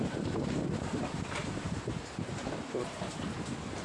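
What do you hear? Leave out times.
Steady rain hissing on wet rock.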